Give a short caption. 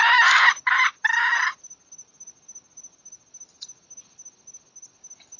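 Red junglefowl rooster calling.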